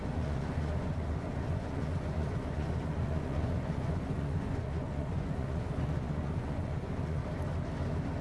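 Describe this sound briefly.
Steady low rumble of a ship's diesel engine droning at constant speed, with a faint even hum above it and no change throughout.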